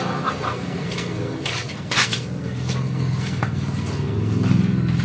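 Plastic-gloved hands threading marinated pork onto a bamboo skewer: a few short crinkles and light knocks. Under them runs a steady low hum that swells toward the end.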